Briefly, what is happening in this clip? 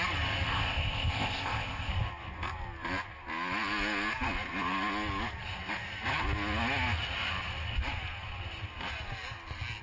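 Honda CR125 two-stroke single-cylinder dirt bike engine being ridden hard, its revs climbing and dropping again and again through the gears.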